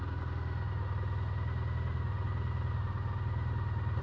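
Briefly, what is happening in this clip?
2010 Triumph Bonneville T100's parallel-twin engine running at low speed as the bike pulls in.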